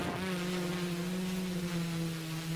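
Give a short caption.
Multirotor copter's electric motors and propellers humming steadily, the pitch wavering up and down as the craft pans and tilts, with short gusts of wind on the microphone.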